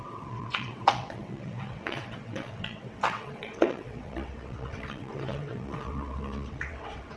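Close-up eating sounds: chewing on rice noodles in curry, with a dozen or so sharp clicks and taps scattered through, over a faint steady low hum.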